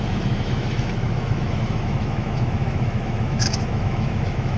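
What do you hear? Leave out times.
Steady low hum of idling traffic in a jam, heard from inside a car's cabin: car engine and motorcycles ticking over close around.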